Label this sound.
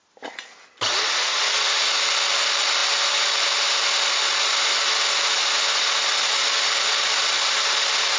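bandsaw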